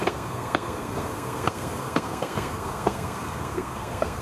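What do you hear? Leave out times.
Narrow-gauge train running along the track: a steady rolling rumble from the carriage with frequent clicks of the wheels over the rail joints.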